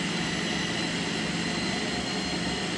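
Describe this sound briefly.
Electric countertop blender starting abruptly and running steadily, its motor giving a constant whine as it blends a jug full of thick fruit-and-vegetable smoothie.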